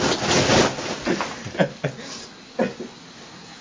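Bag of ice being stomped on: the ice cubes crunch and crackle inside the plastic bag, loudest for about the first second. A few short, sharp crunches follow.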